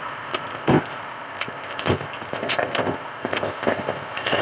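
Hand cutter closing on rubber fuel line: two sharp clicks about a second apart, then a run of smaller clicks and handling rustles.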